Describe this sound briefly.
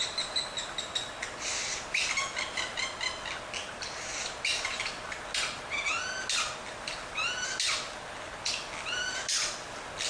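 Pet parrot mimicking sneezes and a snore-like whistle copied from its owner.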